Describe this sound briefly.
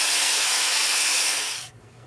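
Chop saw running while a cordless drill spins a block of 2x4 against its blade, the blade shaving the wood down into a dowel: a loud, steady power-tool whine with the rasp of wood on the blade.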